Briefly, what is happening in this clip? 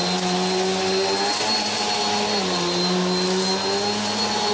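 Upright vacuum cleaner running over carpet.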